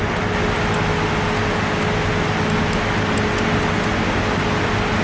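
Steady hiss-like workshop background noise with a constant hum, and a few faint light clicks about halfway through as small metal fittings are handled and seated on the diesel injectors.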